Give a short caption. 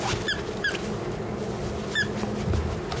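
Squeaker inside a fabric bone-shaped dog toy squeezed by hand.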